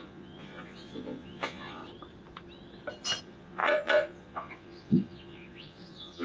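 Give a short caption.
Kitchen knives cutting meat and knocking on wooden cutting boards: irregular sharp knocks and taps, a few of them much louder. Birds chirp in the background.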